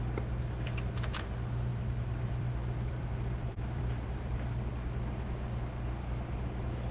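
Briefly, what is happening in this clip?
Steady low mechanical hum of shop machinery, with scattered light metallic clicks and clinks as a wrench and small ratchet work a bolt in the engine bay.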